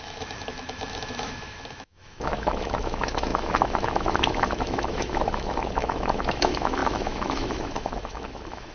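Water at a rolling boil, a dense crackle of bubbles that comes in about two and a half seconds in and eases off near the end.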